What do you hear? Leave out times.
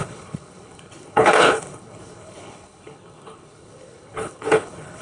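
A metal serving utensil clinks and scrapes on a steel meal tray as food is moved onto it.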